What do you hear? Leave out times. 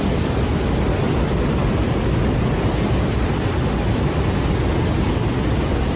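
Steady, even rushing of falling water from YS Falls, loud and unbroken throughout.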